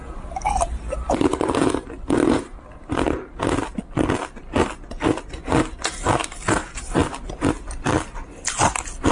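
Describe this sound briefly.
Frozen matcha green-tea ice being bitten and chewed: a rapid, near-continuous run of sharp crunches as the ice pieces break between the teeth.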